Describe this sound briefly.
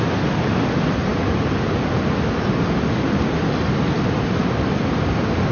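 Dry tinder nest of leaves and bamboo shavings burning.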